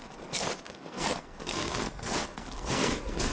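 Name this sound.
footsteps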